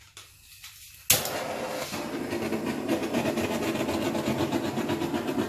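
A handheld torch, used to pop bubbles in wet acrylic pour paint, catches with a sharp click about a second in. It then runs with a steady, fluttering rushing hiss.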